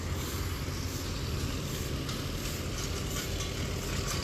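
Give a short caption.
Diesel engine of a Hydra mobile crane running steadily.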